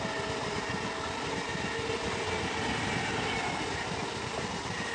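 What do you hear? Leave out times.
MEMU electric multiple-unit train passing at speed, its wheel-and-rail noise building as it approaches, staying loud as the coaches go by and fading as it draws away.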